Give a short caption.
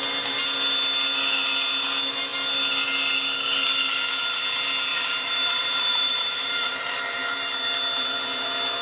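Bandsaw running steadily, its blade cutting curves in plywood, with a constant motor hum and whine.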